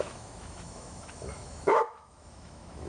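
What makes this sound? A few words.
dog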